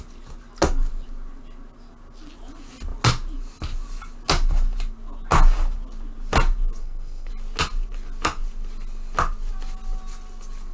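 Sharp snapping clicks at an irregular pace of roughly one a second, as Bowman baseball trading cards are flicked over one at a time while a pack is gone through.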